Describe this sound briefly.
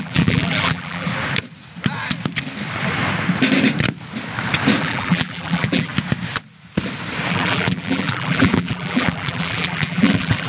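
Black-powder rifle-muskets firing continuously, a dense, irregular crackle of many shots from a line of infantry, with a few short lulls between volleys.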